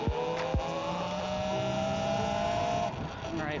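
Talaria xXx electric motorbike's motor whining, rising in pitch as it picks up speed, then levelling off and cutting out about three seconds in. A few sharp clicks come in the first second.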